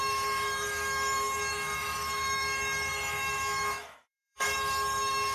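Hockey goal horn of the Prince George Cougars' arena, a steady chord of several held tones, in a dry recording without added reverb. It blasts for about four and a half seconds, cuts off, and a second blast starts a moment later.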